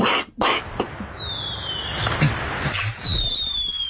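A man imitating fireworks with his mouth: quick hissing bursts and pops, then two long falling whistles like rockets going off, the second running near the end.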